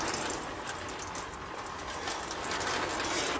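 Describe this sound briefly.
Small motor-driven model concrete mixer running, its tin drum turning with a steady mechanical rattle as the sand and cement mix tumbles inside.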